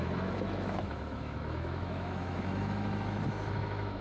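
Diesel engine of a loader running under load as its bucket digs into the packed grass silage of a clamp face, the engine note shifting about a second in and again near the end, with a few knocks from the bucket.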